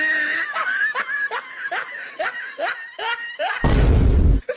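Loud laughter in quick repeated pulses, about three a second. About four seconds in it is broken by a loud, deep burst of noise lasting under a second.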